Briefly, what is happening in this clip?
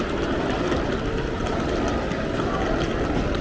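Steady background din of a busy airport concourse, heard while walking through it: an even low rumble of crowd and building noise with faint scattered clicks.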